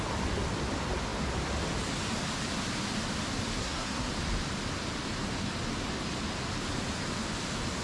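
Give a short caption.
Rushing water of a small snow-melt river, a loud, steady rush whose hiss shifts slightly a few times.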